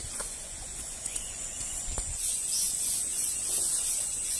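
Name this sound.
insects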